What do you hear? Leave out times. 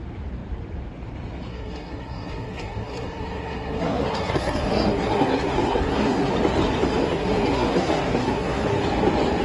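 Passenger train passing on the rails, its wheels running over the track.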